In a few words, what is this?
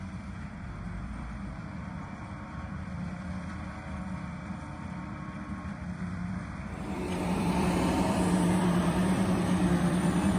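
forage harvester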